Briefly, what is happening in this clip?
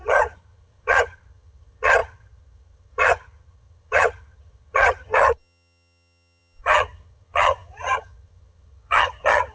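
Dogs barking repeatedly.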